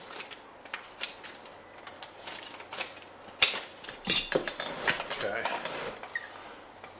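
Scissors cutting upholstery fabric from a roll: a run of irregular sharp snips, with the fabric rustling as it is handled.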